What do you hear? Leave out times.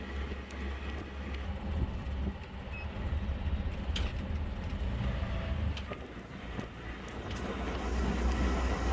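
Ride in an open auto-rickshaw: its engine running with a steady low rumble under wind and road noise coming in through the open sides.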